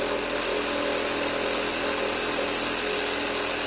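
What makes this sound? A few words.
jigsaw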